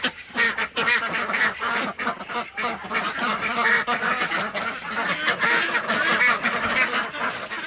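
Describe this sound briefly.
A flock of domestic ducks quacking and honking nonstop in a dense, overlapping clamour, the sound of hungry ducks begging for food. Many short clicks run through it.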